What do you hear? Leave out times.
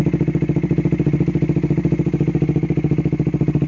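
Bajaj Dominar 400's single-cylinder engine idling steadily through an SC-Project aftermarket exhaust.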